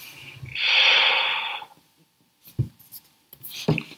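A person's breathy exhale close to a microphone, a rush of air lasting about a second. A short soft thump and a click follow near the end.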